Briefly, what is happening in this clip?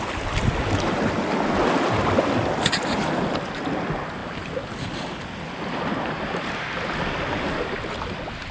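A wooden paddle stroking through the water beside a small outrigger boat, with sloshing and splashing and wind on the microphone.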